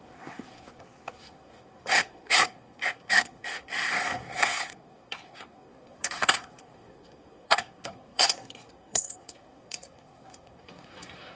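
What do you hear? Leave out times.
Cordless drill-driver running in short spurts at bolts on a motorcycle engine.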